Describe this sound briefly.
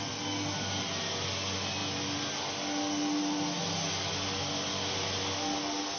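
Inline high shear mixer running steadily under its frequency inverter: an even machine noise with a thin, high whine held throughout.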